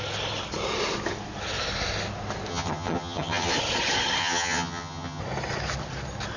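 Handling noises: three sharp clicks about three seconds in, then a scraping rustle lasting about a second.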